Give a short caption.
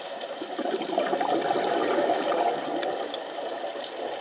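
Scuba diver breathing through a regulator underwater.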